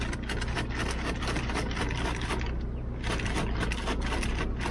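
Animal feed pellets rattling in a container: a rapid, irregular clatter of small clicks. A steady low hum of the idling car sits underneath.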